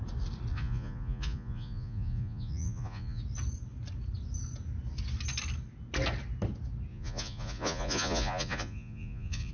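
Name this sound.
bow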